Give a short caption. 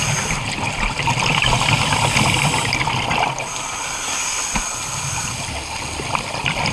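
Scuba regulator breathing heard underwater: a short hiss on each inhale through the demand valve.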